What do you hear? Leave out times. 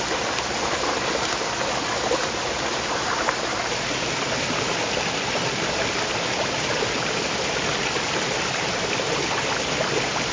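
Stream water flowing steadily.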